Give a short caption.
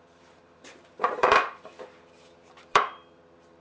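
Solid softwood blocks set down and knocked on a slatted metal machine table, a few sharp wooden knocks.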